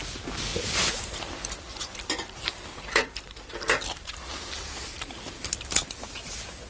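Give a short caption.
Metal tongs handling snow crab legs in a shallow pan of seafood stew: sharp metallic clicks a few times, with scraping and rustling of shell against the pan in between.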